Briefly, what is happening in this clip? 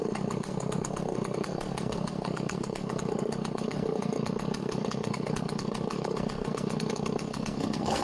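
Vintage Al-Ko 5500S two-stroke chainsaw idling steadily.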